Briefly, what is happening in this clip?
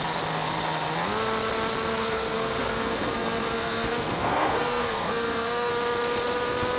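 Steady static hiss from a cheap wireless camera's audio link, over the high-pitched whine of a small nitro RC car engine with a tuned pipe.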